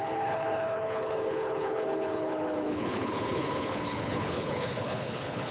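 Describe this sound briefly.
Norfolk Southern GE Dash 9-40CW diesel locomotive blowing its horn as it approaches.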